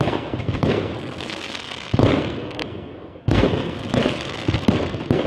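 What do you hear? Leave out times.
Fireworks display: aerial shells launching and bursting overhead in a rapid, continuous series of bangs.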